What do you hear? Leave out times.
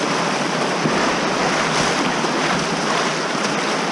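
Whitewater rushing and splashing as a kayak runs a river rapid's wave train, heard close to the water.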